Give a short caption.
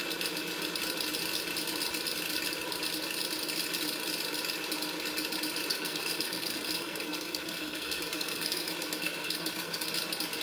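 Portable electric dry mill grinder running steadily while it grinds corn grits.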